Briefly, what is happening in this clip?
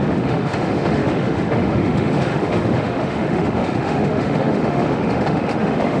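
Steam-hauled passenger coaches running along the line, with a steady rumble and wheel clatter on the rails.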